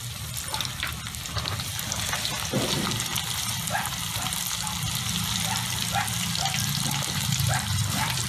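Chicken pieces deep-frying in hot oil in a small steel pan, a steady sizzle with crackling pops. Faint short squeaks come in repeatedly from about two and a half seconds in.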